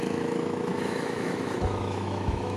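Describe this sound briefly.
A motorcycle passes close by and pulls away up the road.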